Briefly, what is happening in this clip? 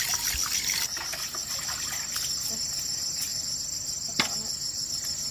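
Water trickling from a pipe into a plastic basin as a plucked duck is rinsed in it.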